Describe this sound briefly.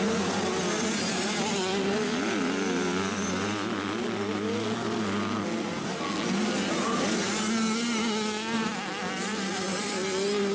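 Several motocross bike engines running at once, their pitch rising and falling as the riders work the throttle.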